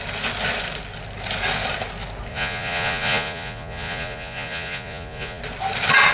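Clear plastic wrapping crinkling and rustling as it is handled and pulled off a pressure-cooker lid, with one sharp click about five and a half seconds in.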